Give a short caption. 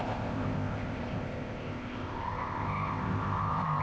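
Touring race cars' engines passing on the circuit, several engine notes overlapping and rising and falling in pitch as the cars go by and change gear.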